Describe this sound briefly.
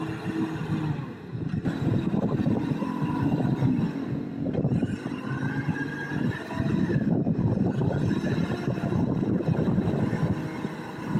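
Caterpillar crawler bulldozer's diesel engine running under load as it pushes earth, its pitch wavering.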